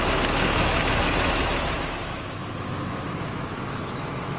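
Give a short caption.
Diesel engine of a rear-engined coach running with its engine compartment open, loud and steady with a high whine over it.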